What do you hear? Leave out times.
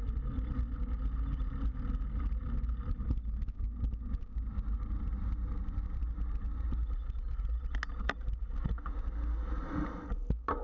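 Mountain bike riding a sandy, rough trail: wind buffeting the camera's microphone over the rumble of the tyres, with scattered sharp clicks and rattles from the bike over bumps.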